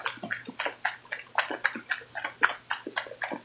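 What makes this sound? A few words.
baby bottle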